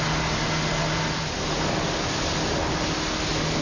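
Small boat's motor running steadily as the boat moves over water, a low even hum under a wash of water and wind noise.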